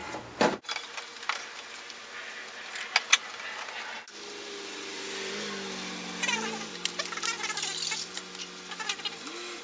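Clicks, knocks and rustling of hands working a plastic intercooler pipe and its clamps back into place on a VW 1.9 TDI. From about four seconds in, a low steady hum that wavers in pitch runs underneath.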